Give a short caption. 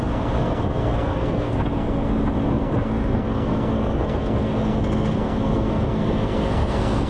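A 125 cc motorcycle engine running at a steady cruising speed.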